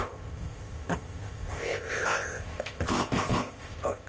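Sheet-metal computer case knocking and rattling as hands press a motherboard into it: a few scattered clicks, then a quick cluster of sharp knocks about three seconds in.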